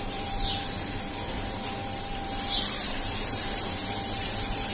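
Onion pakoda batter deep-frying in hot oil in a kadai: a steady sizzle, as small handfuls of batter are dropped into the oil.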